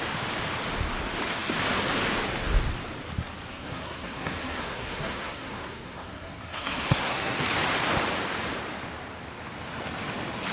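Small sea waves washing onto a beach, swelling and fading three times, with wind on the microphone and a few short low bumps, the sharpest about two and a half seconds in.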